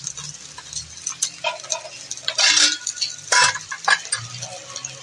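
Metal spoon scraping and clinking against a clay cooking pot while stirring onions in oil, with scattered small clicks and a few louder knocks a little past the middle.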